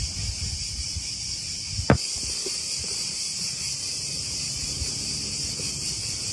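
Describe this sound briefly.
A steady, high-pitched insect chorus of crickets or cicadas.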